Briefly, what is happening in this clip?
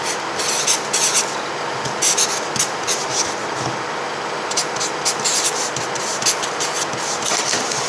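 Felt-tip marker writing on paper: quick strokes of the tip across the page in clusters.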